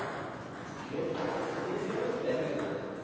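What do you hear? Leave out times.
Table tennis balls ticking off bats and tables.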